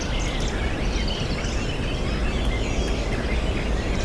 Forest near the house. MIX PRE 6 II, Haun MBP with cardio capsules ORTF. Sun after the rain.
12 March, ~08:00